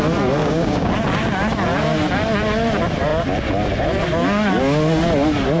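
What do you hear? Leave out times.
2024 KTM 250 SX two-stroke motocross bike running hard, its revs rising and falling over and over as the rider accelerates, shifts and rolls off, picked up close by a camera mounted on the bike.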